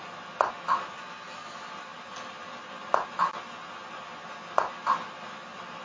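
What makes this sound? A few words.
clicks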